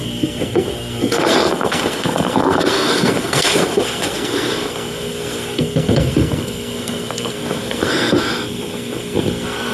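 Light handling noises: scattered knocks and clinks with some rustling, as a punched steel angle bracket on the wall is handled and fitted. A few sharper knocks stand out among them.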